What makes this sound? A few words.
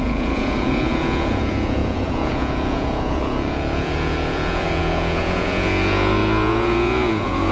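motorcycle engine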